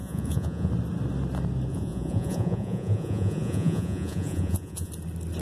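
A low, steady engine hum that comes in at the start and fades away about four and a half seconds in, with a few faint clicks over it.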